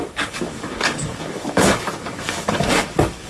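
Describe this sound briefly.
A few scattered knocks and scuffs from footsteps and handling while walking through a cluttered office.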